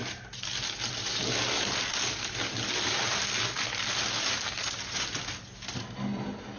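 Newspaper packing being crumpled and pulled off a ceramic cookie jar, crinkling and rustling.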